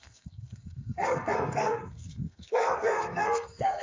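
A dog barking in quick runs of about four barks each, the first starting about a second in and another coming a second and a half later, over a low rumbling noise in the first half.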